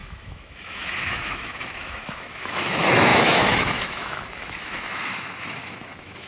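Skis carving and scraping on packed snow as a skier turns past close by: a hiss that swells to its loudest about three seconds in, then fades as the skier moves away. Wind buffets the microphone at the start.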